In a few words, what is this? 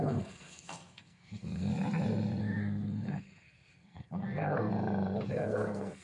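dog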